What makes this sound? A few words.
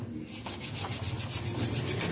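brush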